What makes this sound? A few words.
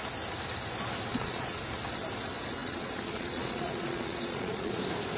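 horse hooves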